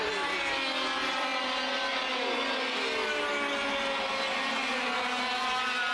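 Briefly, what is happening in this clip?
Several 100cc two-stroke kart engines running together at high revs, their overlapping engine notes sliding up and down in pitch.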